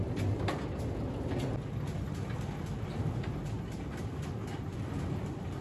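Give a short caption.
Miniature ride-on passenger train running round a small circular track: a steady low rumble with regular sharp clicks from its wheels on the rails.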